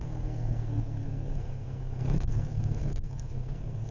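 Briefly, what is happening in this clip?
Kawasaki Ninja 250 motorcycle riding at road speed.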